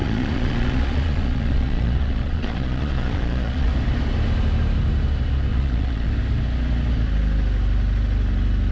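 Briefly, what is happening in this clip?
Motorcycle engine running steadily while riding, with road noise.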